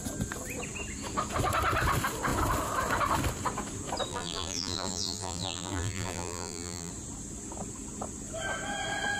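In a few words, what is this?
rooster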